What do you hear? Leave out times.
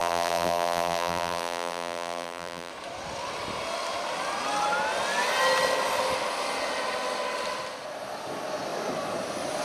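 Fendt 724 Vario tractor working under load as it buckrakes grass on a silage clamp.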